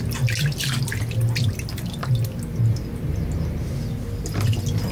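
Water splashing and dripping in a plastic basin as a whole boiled tuna is rinsed by hand, in a run of short splashes over the first two seconds or so and again near the end.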